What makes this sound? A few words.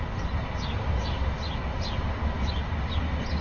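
bird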